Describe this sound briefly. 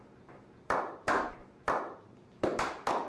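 A slow clap.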